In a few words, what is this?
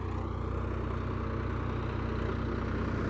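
tractor engine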